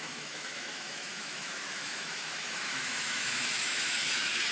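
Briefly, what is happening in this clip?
Small electric motors of a vintage Märklin HO model train and Faller AMS slot cars running on the layout.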